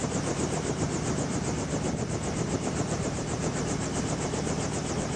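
Helicopter running on the ground: a steady engine hum under a fast, even chopping of the rotor blades.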